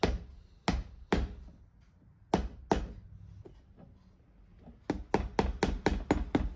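Cobbler's hammer driving brass tacks into a leather boot heel: a few single strikes, then a quick run of about ten light taps, about five a second, around four and a half seconds in.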